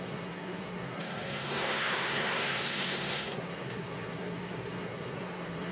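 Airbrush spraying paint at about 15 PSI: one hiss of air and paint, starting about half a second in and lasting a little over two seconds, over a steady low hum.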